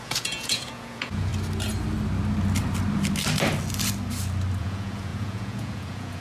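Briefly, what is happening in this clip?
Chef's knife cutting a red onion on a plastic cutting board.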